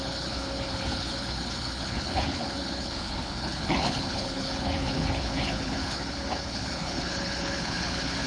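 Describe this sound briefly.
Diesel engines of a Kobelco crawler excavator and a JCB backhoe loader running steadily while they dig and push earth.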